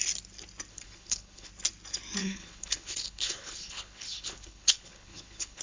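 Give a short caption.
Mouth sounds of eating spicy instant ramen noodles.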